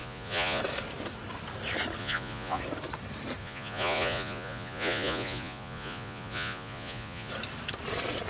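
People eating rice by hand from metal plates: irregular short scrapes and chewing sounds, a second or two apart.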